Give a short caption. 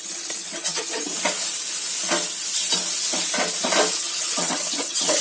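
A steel spoon stirring and scraping drumstick pieces through a thick sesame paste in a steel pan.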